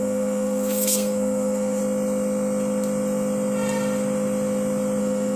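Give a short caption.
A steady electrical hum of a few low tones, with a few faint clicks from a plastic pry card worked around the edge of a phone's back panel.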